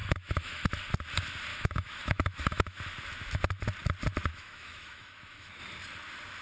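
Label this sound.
skiing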